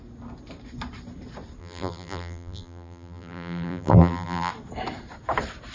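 A comic book's paper pages being handled and flipped. A sharp paper rustle comes about three and a half seconds in, followed by several softer page rustles.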